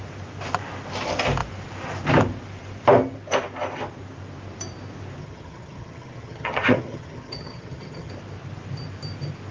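Metal parts being handled on a workbench: scattered clinks and knocks as pieces are set on and fitted into a steel lathe chuck backplate, the loudest a little under three seconds in, over a faint steady hum.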